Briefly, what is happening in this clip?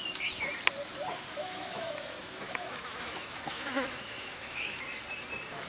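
A flying insect buzzing faintly.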